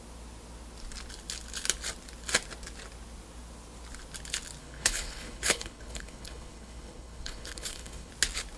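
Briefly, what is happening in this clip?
Sports card packs being torn open and the cards handled.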